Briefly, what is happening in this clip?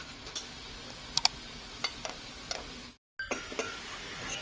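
A metal spoon clicks and clinks against a steel plate several times.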